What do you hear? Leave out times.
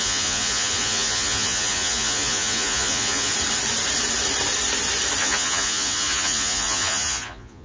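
Kitchen faucet running cold water into a plastic tub of pumpkin seeds in a stainless steel sink.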